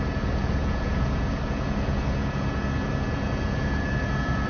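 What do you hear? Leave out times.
Helicopter in flight heard from inside the cockpit.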